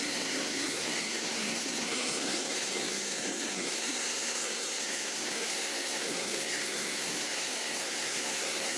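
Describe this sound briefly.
Corded electric jigsaw running steadily as its blade cuts a curve through white laminated particleboard.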